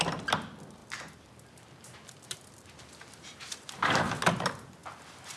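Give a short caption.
A wooden door being opened and shut.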